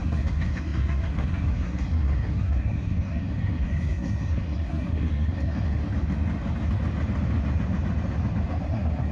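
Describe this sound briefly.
Union Pacific freight train of double-stack container cars and autorack cars rolling past: a steady, heavy rumble of steel wheels on rail.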